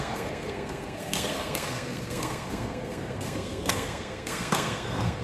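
Badminton rackets striking a shuttlecock in a rally, several sharp hits about a second apart, echoing in a large sports hall.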